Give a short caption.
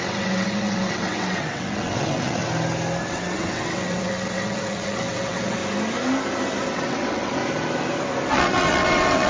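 High-horsepower truck engines running hard at once, their revs rising and falling again and again as the trucks pull against each other.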